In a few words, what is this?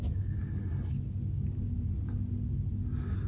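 breathing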